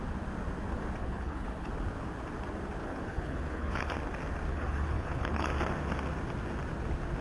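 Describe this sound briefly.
Steady wind and road noise from a bicycle-mounted camera on the move, with scattered short knocks and rattles.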